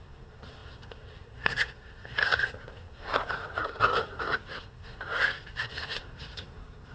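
Thin 6-mil polyethylene sheeting rustling in short, scattered bursts as fingers press a disc of it down onto putty in a plastic container.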